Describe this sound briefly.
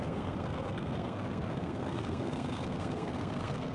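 Steady, heavy wind noise on the microphone of a handlebar-mounted camera on a moving Honda motorcycle, with vehicle and road noise underneath.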